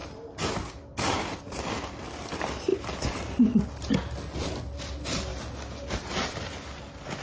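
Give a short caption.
Tissue paper rustling and crackling as it is handled and stuffed into paper gift bags.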